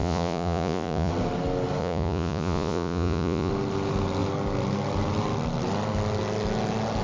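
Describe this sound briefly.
Several demolition-derby car engines revving and running together, their pitches rising and falling as they accelerate and back off.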